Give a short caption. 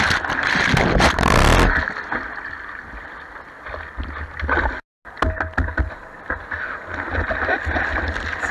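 Broken surf rushing and splashing over a surfboard-mounted camera as the board rides through white water.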